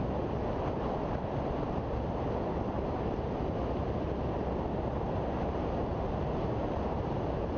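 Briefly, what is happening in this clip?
Car driving briskly along a twisting road, heard from a bonnet-mounted camera.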